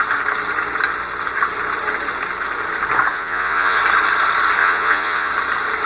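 Breaded catfish frying in hot oil in a skillet: a steady sizzle with small crackles, as the pieces are turned with tongs.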